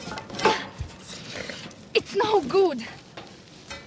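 A man's voice shouting a few short calls that fall in pitch, about two to three seconds in, over rustling.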